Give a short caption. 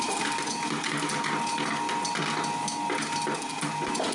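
Industrial twin-shaft shredder.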